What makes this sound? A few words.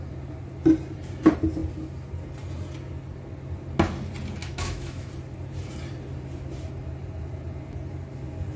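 dishes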